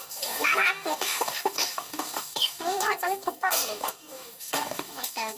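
Kitchen utensils and steel containers clinking and knocking a few times, with bursts of voices talking in between.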